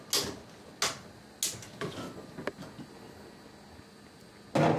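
A cat pawing at a wire pet cage and the parts fitted to it, making sharp metallic rattles: three strong ones about two-thirds of a second apart, a few lighter clicks, then a louder clatter near the end.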